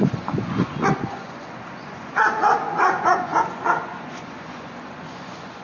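A dog barking in a quick run of about six short barks a couple of seconds in, with a few dull low thumps in the first second.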